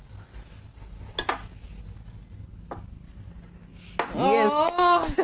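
Two short clicks of tableware being handled, then laughter about four seconds in.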